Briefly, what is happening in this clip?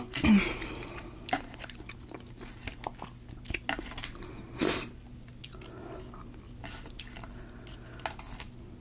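Close-miked chewing of deep-fried sushi roll: wet mouth clicks and crisp crunching of the fried coating.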